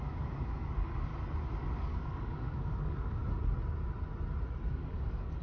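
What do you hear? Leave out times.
Steady low rumble of road and engine noise inside the cabin of a moving car.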